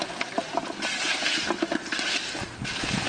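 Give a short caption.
Wet squelching and squishing of a hand kneading cauliflower florets into a thick spice-paste coating in a plastic basin, in repeated bursts.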